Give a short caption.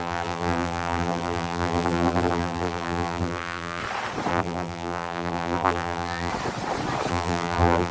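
Sea surf breaking and washing up the beach, with wind buffeting the microphone and a few louder gusts.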